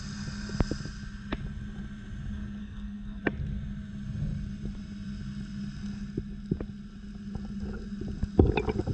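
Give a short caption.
Underwater ambience.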